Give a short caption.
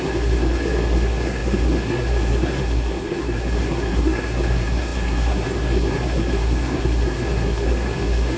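Cabin noise of a Boeing 757-200 in flight: a steady rumble and hum from its Rolls-Royce RB211 engines and the airflow.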